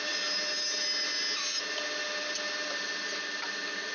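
Table saw ripping a curly maple board lengthwise, the blade running with a steady whine. The cutting sound ends a little before the halfway point and the saw keeps spinning, with two light clicks.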